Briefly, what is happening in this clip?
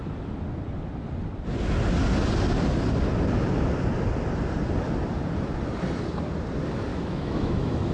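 Ocean surf breaking and washing over rocks, with wind on the microphone.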